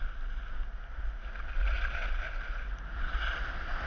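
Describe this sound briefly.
Wind buffeting a helmet-mounted camera's microphone as a skier slides down a groomed slope, in gusty low rumbles over a steady hiss of skis on packed snow.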